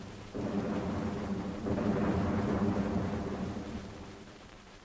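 Deep rumble of artillery explosions, swelling about two seconds in and slowly dying away.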